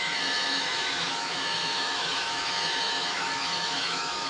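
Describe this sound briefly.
Philips HC3505 corded electric hair clipper running with a steady buzz while trimming hair.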